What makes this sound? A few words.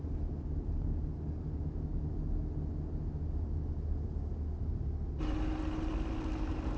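car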